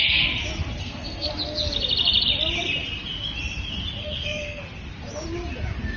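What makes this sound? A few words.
animal calls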